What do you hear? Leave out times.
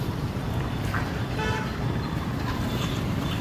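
Street background noise: a steady rumble of traffic with brief distant horn toots now and then.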